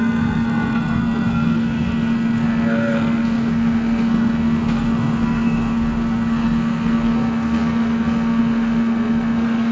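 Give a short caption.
Philips air fryer running: a steady hum from its fan motor, one unchanging tone with a haze of blowing air around it.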